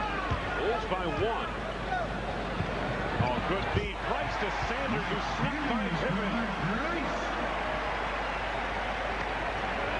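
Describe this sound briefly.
Basketball arena game sound: many crowd and player voices mixed together, with a ball bouncing on the hardwood court during live play.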